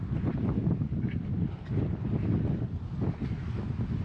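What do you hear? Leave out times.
Wind buffeting a body-worn action camera's microphone in an uneven, gusting rumble, with sea surf washing below.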